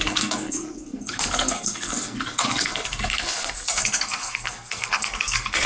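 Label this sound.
keyboard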